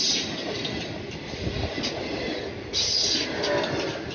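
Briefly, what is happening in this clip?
A passenger train passing close by.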